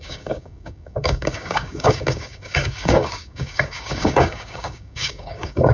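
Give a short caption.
Pages of a large hardcover book being turned quickly one after another: a dozen or so short paper swishes and flaps with brief pauses between them.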